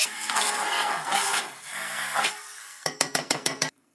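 Silvercrest SSMS 600 W hand blender running on turbo, puréeing apples and pears in a glass bowl; its sound shifts and fades over the first couple of seconds. Near the end comes a quick run of about eight sharp, ringing taps that cuts off suddenly.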